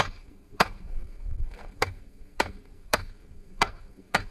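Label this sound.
hammer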